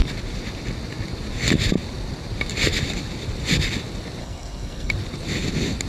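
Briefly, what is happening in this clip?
Handling noise from unhooking a bass and stripping in fly line.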